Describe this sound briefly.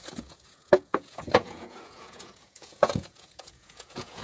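A rusty split metal pipe being prised open and pressed flat by hand, with irregular creaks, scrapes and knocks of the metal.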